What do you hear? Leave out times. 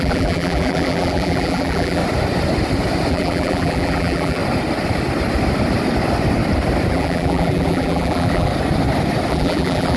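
Ocean surf breaking and washing up a sandy beach: a continuous rushing with a deep rumble underneath, swelling slightly a couple of times as larger waves come in.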